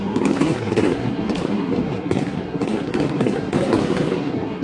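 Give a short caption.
Fireworks display.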